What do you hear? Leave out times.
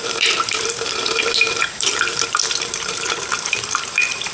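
Thin stream of water from a faucet trickling into a sink, with many irregular small splashes and drips as a cat laps at the stream.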